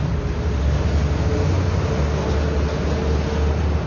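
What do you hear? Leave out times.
Steady low rumble of outdoor city-street noise, from traffic and wind.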